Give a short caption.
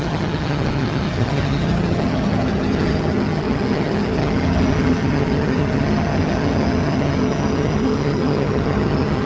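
Terex mobile crane's diesel engine running steadily while the crane hoists its own counterweight slabs.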